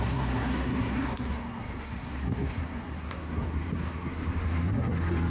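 Road traffic: the low hum of passing car engines, louder at the start and building again near the end.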